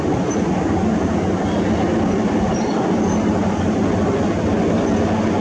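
Twin-engine wheel tractor-scraper's diesel engines running hard and steady under load while its lowered bowl cuts and self-loads soil.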